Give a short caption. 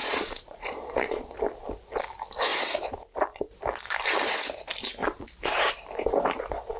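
Close-miked chewing of creamy shrimp pasta.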